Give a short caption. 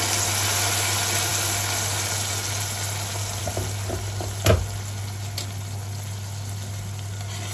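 Dried peppers and red paste sizzling as they fry in oil in a stainless steel pot, with a metal spatula and spoon scraping and knocking against the pot as they are stirred.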